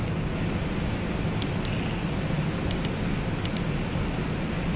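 Computer mouse clicks, several of them in quick pairs like double-clicks, with a steady low hum underneath.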